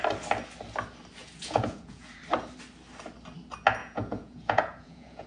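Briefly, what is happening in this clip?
Husqvarna chainsaw side cover being fitted over the bar and worked to line the chain tensioner up with the bar's hole: irregular clicks and knocks of plastic against metal.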